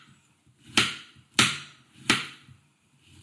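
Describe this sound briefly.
Chef's knife slicing a peeled raw plantain into rounds.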